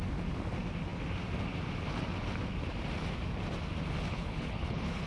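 Steady rushing road and wind noise of a car driving at highway speed, with a strong low rumble.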